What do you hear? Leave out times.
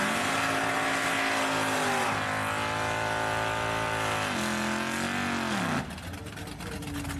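A third-generation Chevy Camaro drag car's V8 held at high revs during a burnout. The engine note dips and comes back up a couple of times.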